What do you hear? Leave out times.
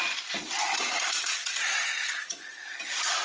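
Scattered light metallic clicks and clinks of a steel C-clamp being handled and repositioned on a front disc-brake caliper, irregular and with no steady rhythm.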